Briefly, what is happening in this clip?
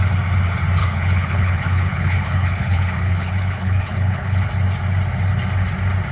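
Yanmar rice combine harvester with a four-cylinder 4TNV98 diesel engine, running at a steady working speed as it cuts rice: an even, low drone with no change in pitch.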